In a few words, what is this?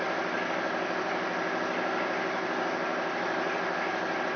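inspection machine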